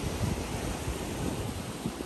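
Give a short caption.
Ocean surf breaking and washing up the shore in a steady rush, with wind gusting on the microphone a couple of times.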